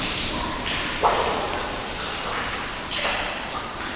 Rumelange, Luxembourg - Hutberg mine fountains
A walk inside the fountains of the Hutberg underground abandoned mine.